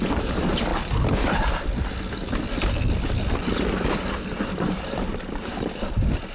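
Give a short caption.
Yeti mountain bike riding down rocky singletrack: tyres crunching over dirt and loose rock, with frequent knocks and rattles as the bike hits rocks. A steady low rumble of wind runs over the camera microphone.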